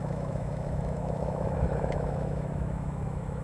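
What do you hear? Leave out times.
Yak-52 aerobatic trainer's nine-cylinder radial engine and propeller during a display.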